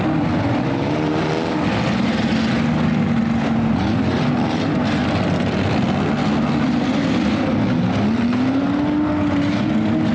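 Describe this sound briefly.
Several demolition derby cars' engines revving and running at once, their pitches rising and falling as they rev up for hits, with scattered bangs of cars colliding.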